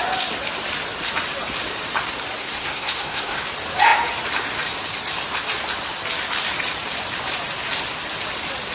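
Steady rain, an even hiss with many individual drops striking close by. A steady, high, finely pulsing tone runs through it, and a brief mid-pitched sound stands out about three and a half seconds in.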